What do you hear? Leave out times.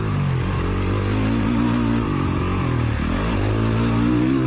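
Dirt bike engine revving up and dropping off over and over as the rider opens and closes the throttle and shifts while riding a motocross track.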